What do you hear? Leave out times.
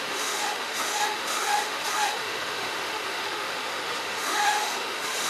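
Wood being rubbed with an abrasive, with a steady low hum underneath.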